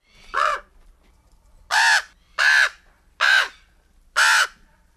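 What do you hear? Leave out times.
A camel groaning in two long, drawn-out calls.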